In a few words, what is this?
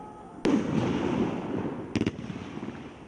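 fireworks cake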